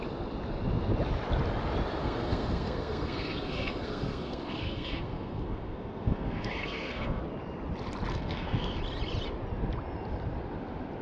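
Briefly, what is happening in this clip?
Surf water sloshing and churning against a camera held at the waterline, with wind buffeting the microphone.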